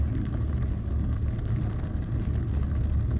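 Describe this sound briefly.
Mountain bike rolling along a gravel road: a steady low rumble of tyres on gravel and wind on the microphone, with constant small rattles and clicks from the bike and loose stones.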